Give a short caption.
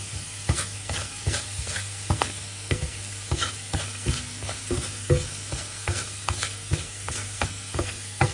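Chopped garlic sizzling in hot oil in a pan while a wooden spatula stirs it, scraping and tapping the pan in quick, irregular strokes.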